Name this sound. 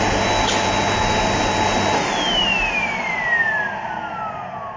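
electric motor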